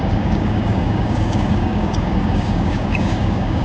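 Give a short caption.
Steady rush and hum of a car's air conditioning running on high inside the closed cabin, with a few faint clicks and rustles of a paper-wrapped wrap being handled.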